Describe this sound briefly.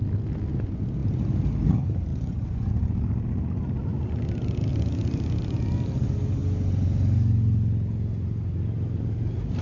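Motorcycles riding past one after another, their engines swelling and fading as each one goes by.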